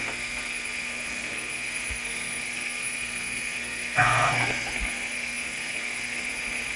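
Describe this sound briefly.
CNC mill axis servo motor driving the ballscrew through a timing belt in short indexed moves.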